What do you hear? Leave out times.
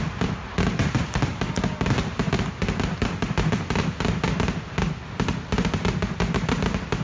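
Close-range fireworks.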